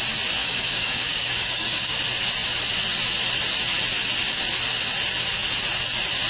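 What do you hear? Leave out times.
Steady hissing of dental air equipment in a patient's mouth: a powder sprayer coating a tooth with silica scanning powder for a CEREC optical impression, with a suction tube held alongside.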